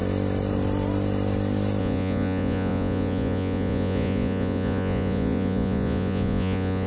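A vehicle engine running steadily at a nearly constant pitch.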